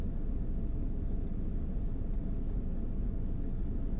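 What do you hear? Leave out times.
Automatic drive-through car wash machinery running around a vehicle: a steady, loud, low rumble with a constant hum.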